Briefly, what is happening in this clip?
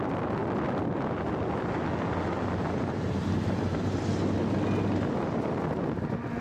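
Wind rushing over the microphone of a moving motorcycle, with the motorcycle's engine running underneath and shifting in pitch now and then.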